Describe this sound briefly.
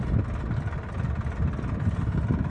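Farm tractor's diesel engine running steadily while pulling a tine cultivator through soil between crop rows, its low rumble swelling and easing a few times.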